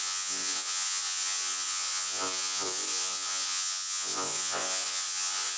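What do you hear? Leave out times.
Sarson ka saag (mustard greens) sizzling as it fries in a non-stick frying pan, with a spatula scraping and tapping against the pan at irregular moments as the greens are stirred.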